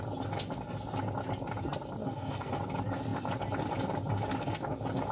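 Rice pudding simmering as it thickens in a steel pot, stirred without pause by a wooden spoon: a low, steady bubbling and scraping with a few faint clicks of the spoon against the pot.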